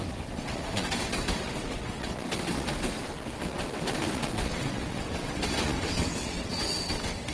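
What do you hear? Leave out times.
Freight train of covered hopper cars passing close by at speed: a steady loud rumble of wheels on rail with repeated clickety-clack over the rail joints.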